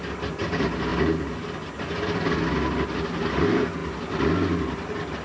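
Tuff truck's engine running, heard from inside the cab, its pitch rising and falling slightly.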